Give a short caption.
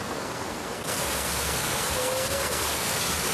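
Waterfall pouring over rock ledges into a pool: a steady rushing hiss.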